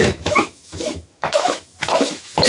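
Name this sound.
squeegee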